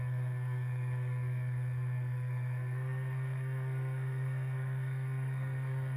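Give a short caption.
Motor and propeller of a radio-controlled model aircraft, heard from its onboard camera.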